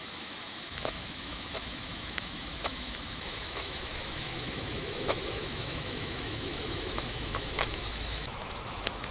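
Knife slicing garlic cloves on a leather mat: scattered sharp clicks of the blade a second or more apart, over a low steady rumble that starts about half a second in.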